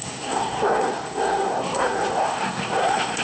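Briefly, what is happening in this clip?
Dogs barking and yipping faintly, in quick short calls repeated throughout.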